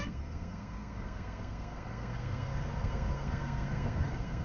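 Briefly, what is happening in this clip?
Diesel engine rumble of a Tata Hitachi excavator and a dump truck running together.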